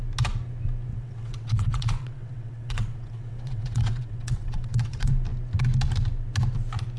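Typing on a computer keyboard: irregular key clicks, some in quick runs, over a steady low hum.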